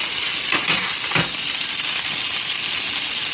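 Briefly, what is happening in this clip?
Hanger steak sizzling in a cast-iron skillet, a steady hiss of searing.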